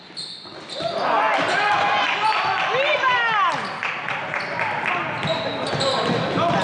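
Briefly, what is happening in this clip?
Live basketball play in a gymnasium: a basketball bouncing on the hardwood court, sneakers squeaking, and players and spectators calling out.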